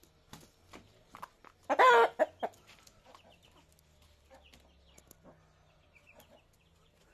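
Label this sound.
rooster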